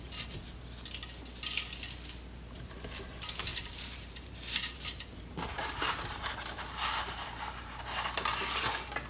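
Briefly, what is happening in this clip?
Dry linguine snapped in half by hand and dropped in handfuls into a stainless steel Instant Pot inner pot, the stiff sticks rattling and clattering against the metal and each other in repeated bursts.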